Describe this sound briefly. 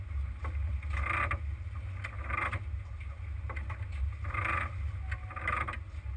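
Steady low rumble on board a Luhrs sportfishing boat at sea, from its engine and wind on the microphone.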